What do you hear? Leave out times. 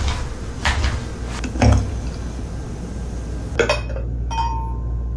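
Glass teaware being handled on a table: about six separate light clinks and knocks of a glass tea-infuser pot, its basket and a glass mug.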